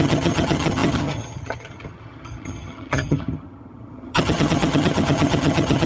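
M2 .50 cal heavy machine gun firing two bursts of about two seconds each, roughly three seconds apart, at about eight rounds a second.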